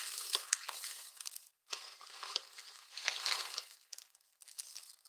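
Dry soap shavings and curls crunching and crinkling as hands squeeze and sift through them, in soft uneven swells. There is a brief silent gap about one and a half seconds in, and only faint scattered crackles near the end.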